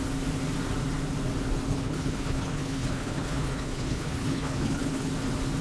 VÅRDKASBACKEN, Härnösand, Sverige - moving under the windmill
Recording made below the wind turbine at Vårdkasen in Härnösand. The recording was performed with movement from the front in the wind turbin to the back and with 2 omnidirectional microphone's.